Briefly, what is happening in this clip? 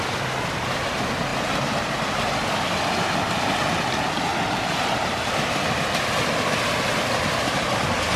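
Water from a fountain's tiered waterfalls spilling over brick walls and splashing steadily into the basin.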